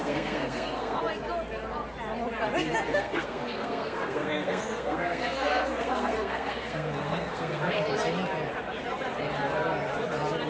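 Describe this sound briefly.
Many people talking at once in a large room: a steady babble of overlapping conversations with no single voice standing out.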